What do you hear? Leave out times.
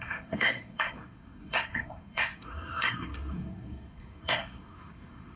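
Spoon clinking against a glass bowl as thick, creamy food is stirred and scooped: a string of sharp single clinks.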